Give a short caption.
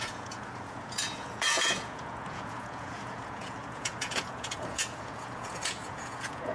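Steel tongs and crucible clanking as a crucible of molten cast iron is handled for the pour.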